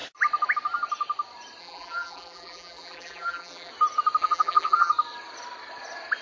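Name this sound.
insects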